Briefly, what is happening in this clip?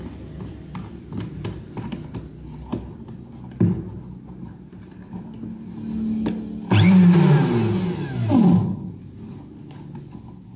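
Miyako blender base being handled: light clicks and knocks of plastic as the drive coupling is fitted onto the motor shaft.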